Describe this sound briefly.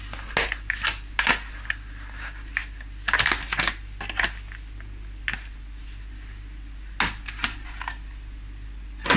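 Hard plastic toy pieces of a Playmobil Dragons figure clicking and rustling as they are handled with chainmail gloves, in short scattered bursts.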